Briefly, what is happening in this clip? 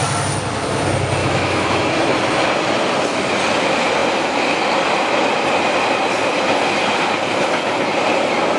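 Diesel locomotive hauling a loaded timber train.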